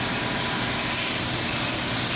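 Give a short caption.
2006 Fadal VMC 4525HT vertical machining center milling a workpiece held in a vise: the spindle runs and the cutter takes metal with a steady, noisy cutting sound and brief brighter, higher-pitched flares.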